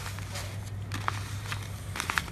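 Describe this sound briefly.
Crinkling and rustling of small plastic toy packaging being picked open by hand.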